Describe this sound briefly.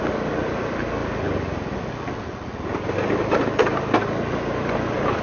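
Honda Beat scooter riding along steadily, its tyres knocking over the wooden planks of a bridge deck.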